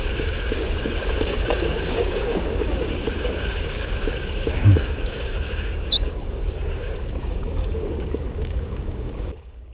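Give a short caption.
Wind noise on the microphone over water lapping against breakwater rocks.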